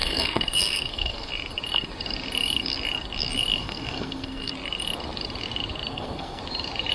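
A steady, high-pitched trilling chorus of calling animals, with a couple of faint clicks.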